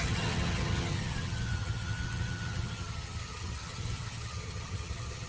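Pickup truck engine catching right at the start and running at a steady idle, easing slightly in level as it settles. A faint high whine drifts slowly lower in pitch through the middle.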